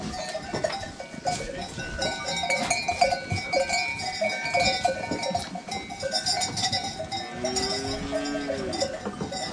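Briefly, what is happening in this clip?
Many bells on a herd of goats clanking and ringing together without a break.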